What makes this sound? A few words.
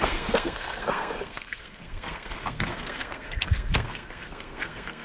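fish splashing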